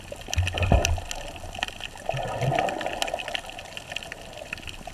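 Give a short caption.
Water gurgling and bubbling underwater, heard through an action camera's waterproof housing.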